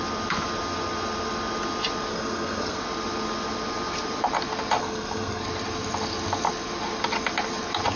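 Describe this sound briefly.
Scattered small clicks and taps of a soldering iron and long-nose pliers handling wires on a circuit board while the transformer leads are soldered in, over a steady bench hum.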